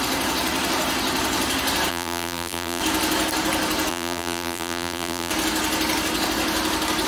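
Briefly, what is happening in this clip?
A steady machine hum, like a motor or engine running, with a wavering tone that comes and goes and a few faint clicks.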